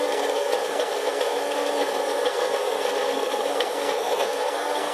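Electric blender running steadily with an even motor hum, blending a thick date purée.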